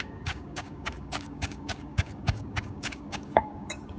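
Pestle pounding a green herb paste in a mortar: a steady rhythm of short, sharp strikes, about four a second, with one louder knock about three and a half seconds in.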